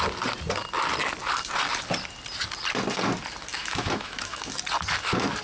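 Banana flower bracts being peeled back and torn off by hand: irregular crackling, rustling tears and a few knocks against a wooden chopping board.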